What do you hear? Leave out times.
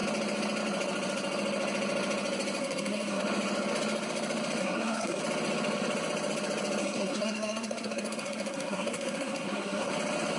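Scroll saw running steadily, its reciprocating blade cutting a letter shape out of thin white sheet material.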